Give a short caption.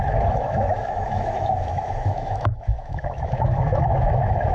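Water gurgling and rushing around a diver's camera, a steady noisy wash with a rumbling low end, broken by several sudden cuts.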